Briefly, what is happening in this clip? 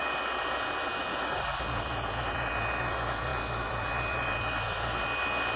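Table saw running, a steady hum with a thin high whine, as its blade is raised slowly up through a hardwood zero-clearance insert blank to cut the slot.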